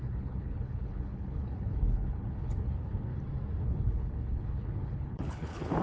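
Steady low rumble of a car heard from inside its cabin. About five seconds in it gives way to gusts of wind on the microphone.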